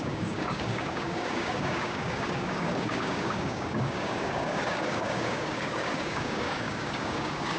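Sea water rushing and fizzing along a sailboat's hull as it sails downwind in the trade winds, with wind buffeting the microphone. A steady wash with small crackles of spray throughout.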